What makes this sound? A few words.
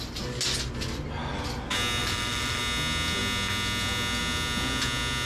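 dryer buzzer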